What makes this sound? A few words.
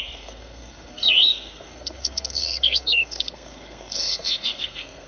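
songbird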